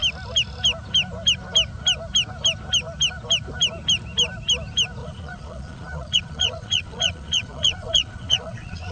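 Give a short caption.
Lesser yellowlegs calling.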